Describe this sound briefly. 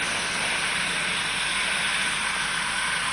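South African Railways class 25 condensing steam locomotive running under way: a steady rushing with no exhaust beat, heard from the footplate.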